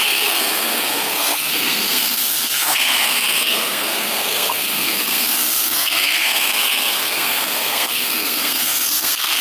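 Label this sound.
carpet cleaner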